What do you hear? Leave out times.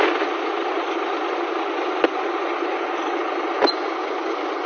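Heavy diesel engine idling steadily, with a few sharp knocks.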